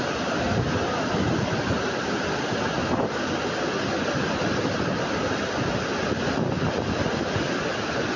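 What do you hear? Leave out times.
Steady rushing of a large waterfall in full flow: a dense, even noise with no pauses.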